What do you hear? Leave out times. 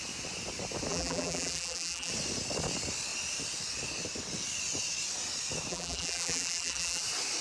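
Self-service car wash high-pressure water wand spraying onto a foam-covered car, rinsing the foam off. A loud, steady hiss with a constant high whine under it.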